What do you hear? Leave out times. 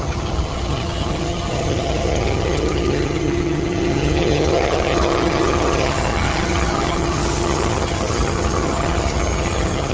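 DAF XF 460 truck's PACCAR MX-13 six-cylinder diesel idling steadily with a low rumble and a held hum.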